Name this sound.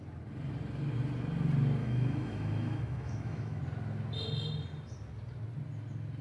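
vehicle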